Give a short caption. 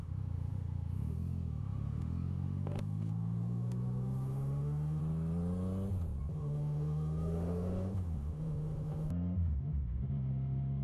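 Yamaha Tracer 900 GT's inline-three engine through an Akrapovic titanium exhaust with the dB killer removed, accelerating through the gears. Its pitch climbs steadily through each gear and drops sharply at each upshift, several times over.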